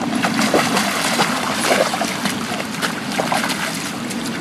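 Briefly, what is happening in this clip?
Shallow creek water running and trickling, with occasional short splashes as a Weimaraner wades through it.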